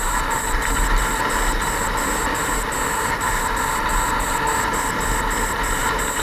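Mountain bike riding down a dirt trail, heard through a helmet-mounted camera: steady wind rush on the microphone over the rumble of tyres on the dirt.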